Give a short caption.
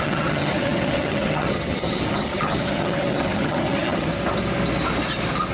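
Kobelco SK200 crawler excavator travelling on its steel tracks over asphalt.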